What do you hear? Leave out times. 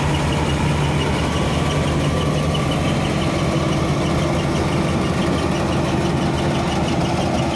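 Tractor engine running steadily.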